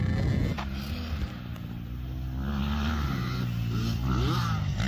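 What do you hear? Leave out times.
Dirt bike engines running on a motocross track.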